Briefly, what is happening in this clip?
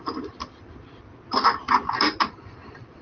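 Hands working a small metal bench vise to clamp a fresh piece of rope: a few light clicks.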